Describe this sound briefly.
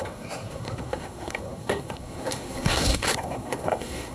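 Screwdriver working the screws out of a plastic airbox restrictor plate on a motorcycle: faint scraping and a few small clicks.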